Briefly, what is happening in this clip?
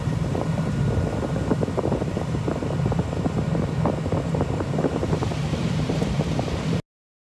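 Shelled corn pouring from a chute into an auger hopper, a steady even hiss.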